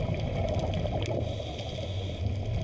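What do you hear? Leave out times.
Underwater sound of moving water.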